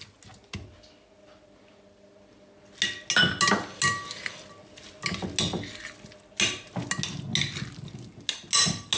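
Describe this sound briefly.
Metal utensil stirring chopped avocado salad in a glass bowl, with repeated clinks and scrapes against the glass.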